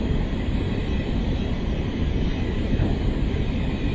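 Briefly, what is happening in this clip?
Grain train wagons rolling steadily across a bridge: a continuous rumble of steel wheels on rail.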